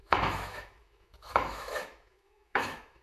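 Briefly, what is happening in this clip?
Food being cut by hand with a knife.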